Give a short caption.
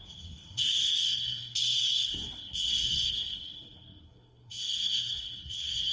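System Sensor SpectrAlert Advance fire alarm horns sounding the temporal-3 evacuation pattern.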